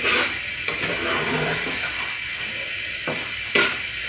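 Spatula scraping through thick spinach and paneer gravy in a frying pan as it is stirred, with a few separate scrapes.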